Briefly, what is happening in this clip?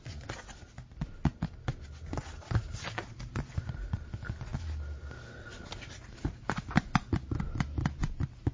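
Fingernails scratching and rubbing over the ridged plastic front grille of a GE air conditioner unit in quick, repeated strokes.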